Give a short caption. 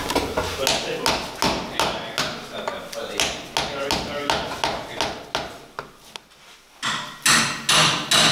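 Mallet striking a chisel to chop a mortise into a softwood timber beam.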